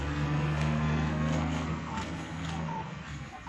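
A motor vehicle engine running with a steady low hum that fades away about two and a half seconds in. A few short high chirps come near the end.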